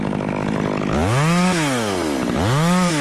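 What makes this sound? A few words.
chainsaw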